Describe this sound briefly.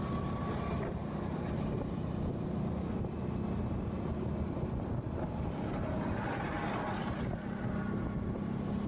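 Steady road and engine noise of a vehicle moving along a highway, with wind on the microphone.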